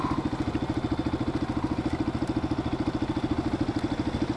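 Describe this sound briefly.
Yamaha XT250's single-cylinder four-stroke engine coming off the throttle as the bike rolls to a stop.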